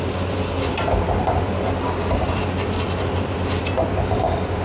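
Steel slotted spoon scraping and knocking against a steel kadai of frying oil, with a few sharp metal clinks about a second in and again near the end, over a steady low hum.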